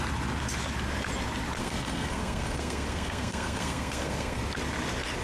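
Footsteps of people walking on a paved path: a few light, irregularly spaced clicks over a steady outdoor hiss and low rumble.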